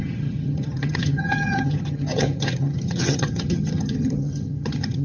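Irregular crinkling and crackling of plastic wafer-roll wrappers being handled and pressed into place, over a steady low hum. A short pitched tone sounds once about one and a half seconds in.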